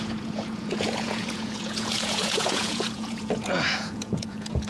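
Water sloshing and knocks around a small aluminium fishing boat while a hooked fish is brought alongside, with scattered clicks and a noisy spell about halfway through.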